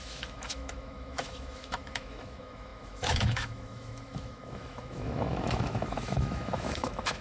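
Plastic clicks of a 2011 Hyundai Sonata's driver airbag module being released with a small screwdriver: light ticks as the screwdriver works the retaining tab, then a loud double click a little past three seconds in as the bag pops loose. After that, rustling handling noise with a sharp knock and a few more clicks.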